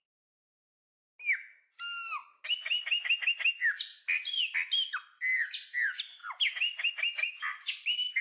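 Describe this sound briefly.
Chopi blackbird (pássaro preto) singing: two long bouts of quick, varied whistles and chattering notes.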